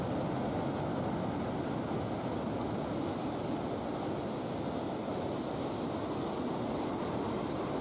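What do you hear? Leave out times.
Ocean surf breaking and washing on the shore, a steady rush of water noise with wind on the microphone.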